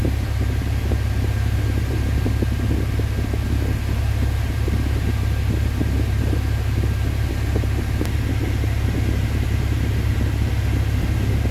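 Chevrolet Opala engine idling steadily, a low rumble heard from inside the cabin, with the electric air conditioning running.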